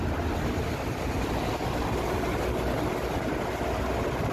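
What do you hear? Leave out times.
Steady road noise inside a truck cab at highway speed: engine rumble and tyre noise under a rush of wind on the microphone.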